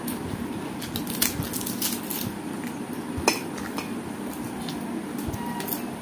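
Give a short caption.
Scattered crisp crackles of fried papad being broken up by hand in a plate of rice.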